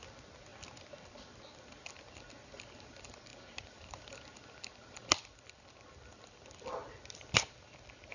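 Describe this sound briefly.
CD packaging being crinkled, picked at and torn open by hand: scattered small crackles and clicks.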